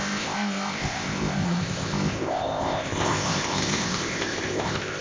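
A two-stroke chainsaw running at high revs, its pitch wavering, dropping briefly about two seconds in and then picking up again, most likely cutting up the fallen tree.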